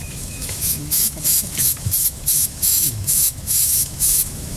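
A rapid series of short hissing spray bursts, about three a second, starting about a second in: a hand-held spray of medicine being worked onto the elephant's leg wound.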